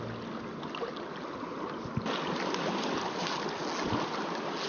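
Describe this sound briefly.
Flowing stream water, a steady rushing.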